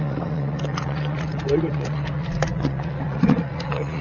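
A small motor hums steadily at one low pitch, with scattered light clicks and faint voices.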